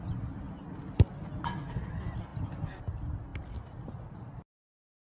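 Outdoor wind rumble on a phone microphone, with one sharp thud of a football being struck about a second in. A short high-pitched cry follows right after. The sound cuts off abruptly near the end.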